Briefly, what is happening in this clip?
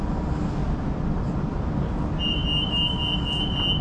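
Metro train running, heard inside the carriage as a steady low rumble.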